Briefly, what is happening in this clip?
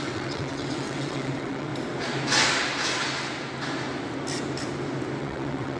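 A steady low machine hum under a constant rushing background noise.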